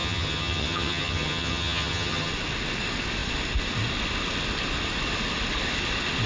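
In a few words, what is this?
waterfall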